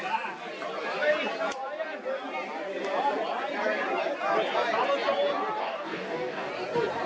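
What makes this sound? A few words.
crowd chatter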